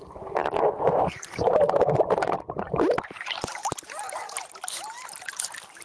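Water churning and bubbling around a submerged microphone as a small dog in a life jacket plunges in off an inflatable raft, heard muffled and dull in two long surges. About three seconds in it gives way to quieter splashing and lapping as the dog swims at the surface.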